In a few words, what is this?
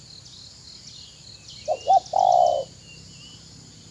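dove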